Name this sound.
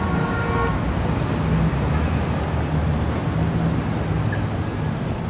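traffic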